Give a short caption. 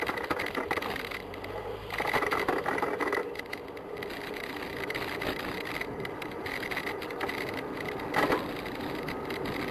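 Wind and road noise rushing over the microphone of a bicycle descending a mountain road fast, with the bike rattling.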